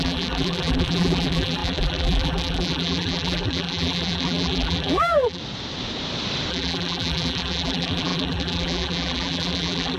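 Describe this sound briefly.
Class 4 whitewater on West Rosebud Creek at about 500 cfs rushing loudly and steadily around a kayak, with water and wind buffeting the microphone.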